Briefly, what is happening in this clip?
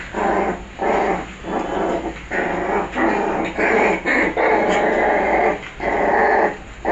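Puppies growling as they play-fight, a rapid, irregular string of short growls with some longer ones.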